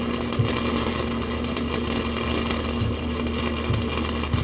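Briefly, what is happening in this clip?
Electric arc welding on metal bumper pieces.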